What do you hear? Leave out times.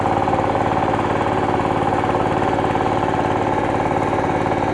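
Paddy tractor engine running steadily while plowing a flooded rice field.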